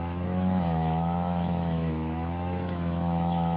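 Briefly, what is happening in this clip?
Backpack two-stroke brush cutter running at high throttle while cutting grass with a metal blade. The engine note wavers up and down again and again as the blade swings side to side and bites into the grass.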